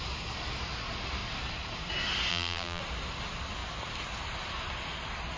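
Jet engines of a distant SriLankan Airlines airliner on the runway, a steady low rumble with no clear whine.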